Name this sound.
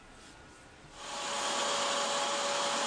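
carpet shampooer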